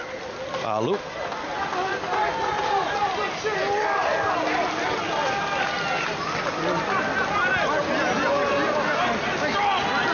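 Referee's whistle: one short, shrill blast that drops in pitch as it ends, signalling a penalty. Afterwards a steady mix of many voices from the players and crowd.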